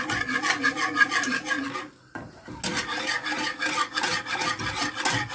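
Metal wire whisk beating milk and starch in a stone-coated saucepan, its wires rapidly scraping and rattling against the pan. The whisking stops briefly about two seconds in, then starts again and stops near the end.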